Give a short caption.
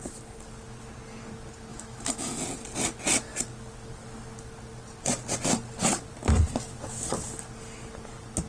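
A shipping package being opened by hand: scratching, tearing and rustling with scattered sharp clicks.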